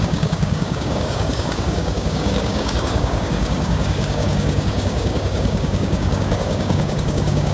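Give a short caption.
Marine Corps Cobra attack helicopter flying.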